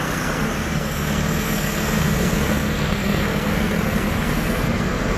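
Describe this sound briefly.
Heavy work vehicles' engines idling steadily, a constant low hum.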